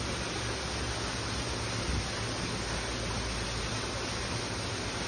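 Water rushing steadily, a constant full hiss with no let-up.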